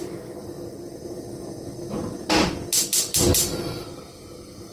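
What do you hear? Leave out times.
Gas stove burner's spark igniter clicking as the burner is lit.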